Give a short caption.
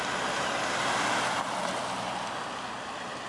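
Gazelle kit car with a 1.6-litre GM four-cylinder driving up and passing, its engine and tyre noise building as it approaches.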